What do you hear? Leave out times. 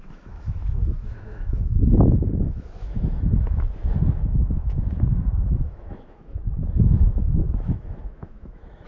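Wind buffeting the camera microphone.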